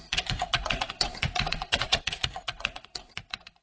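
Typing on a computer keyboard: a quick, uneven run of keystrokes that grows fainter and stops shortly before the end.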